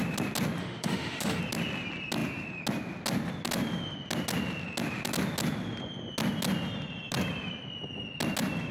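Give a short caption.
Fireworks going off in a continuous barrage.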